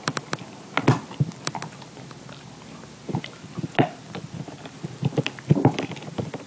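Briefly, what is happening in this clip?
Basset hound gnawing on a bone: irregular teeth clicks and crunches, with a few louder sharp cracks spread through.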